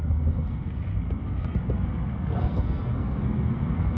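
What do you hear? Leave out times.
Steady low outdoor rumble with a few faint, scattered clicks.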